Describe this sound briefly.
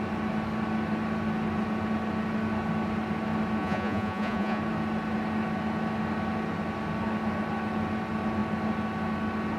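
A steady machine hum with room hiss, holding an even level.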